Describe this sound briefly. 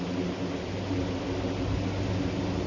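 A steady mechanical hum: several low steady tones over an even hiss, unchanging throughout, like a motor-driven machine running.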